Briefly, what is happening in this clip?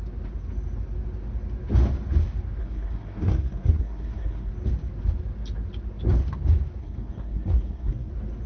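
Bus driving at road speed, heard from inside at the front.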